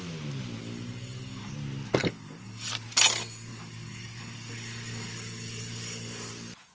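Light metallic clinks, twice around the middle, as a chrome urinal flush-valve fitting is handled and fitted onto its wall pipe, over a steady low drone that cuts off suddenly near the end.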